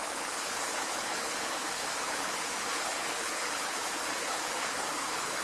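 A steady, even hiss with no separate sounds in it, like rushing water or broadband background noise.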